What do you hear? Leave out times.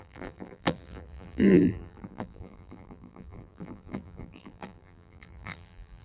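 Scattered light metallic clicks and clinks of a T20 Torx screwdriver undoing screws and knocking against the plastic air inlet box as it is worked loose.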